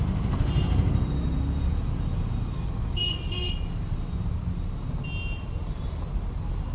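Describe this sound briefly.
Street traffic rumbling, with several short vehicle horn toots.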